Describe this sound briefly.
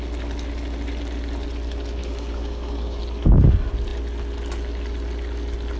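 Pot of spicy seafood noodle soup simmering, a steady bubbling hiss over a constant low hum.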